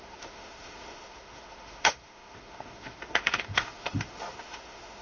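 Rubber stamps and a clear acrylic stamp block clicking and clattering as they are handled and picked through in a plastic storage box. There is one sharp click a little under two seconds in, then a quick flurry of small clicks about a second later.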